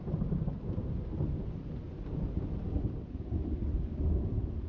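A thunderstorm: rain falling steadily under a low rumble that swells and fades.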